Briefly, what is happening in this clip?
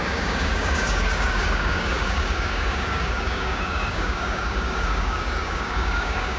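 Mixed freight train of container and tank-container wagons rolling past: a steady, continuous rumble of wheels on rail. A faint high squeal runs through it and slowly drops in pitch.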